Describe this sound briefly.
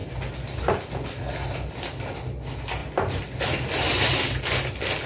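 Thin paper slips rustling and crinkling as a stack of them is handled and leafed through, with small irregular taps and a few louder rustles.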